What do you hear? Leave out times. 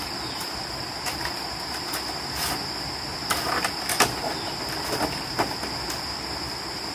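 Insects chirring steadily at one high pitch.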